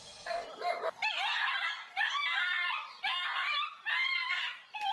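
A dog barking over and over in a run of high-pitched, wavering barks as it tussles with a stuffed toy tiger.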